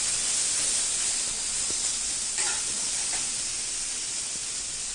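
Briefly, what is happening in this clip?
Diced carrots sizzling in hot oil in a steel kadai as they fry, the steady hiss slowly fading.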